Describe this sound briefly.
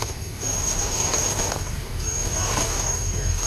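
1/10-scale RC rock crawler climbing a steep boulder: the electric motor and drivetrain give a steady high whine that cuts out briefly a few times as the throttle eases, while the JConcepts Megalithic tyres scrabble and tick against the rock in two stretches.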